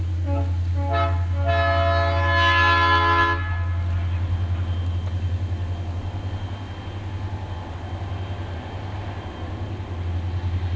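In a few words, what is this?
train horn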